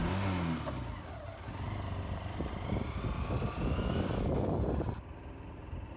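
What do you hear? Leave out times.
Motorcycle engine running during a ride, with wind buffeting the microphone.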